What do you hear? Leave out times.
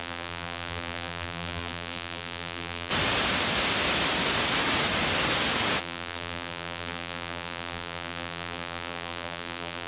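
Ocean surf breaking and foaming over a rocky shore.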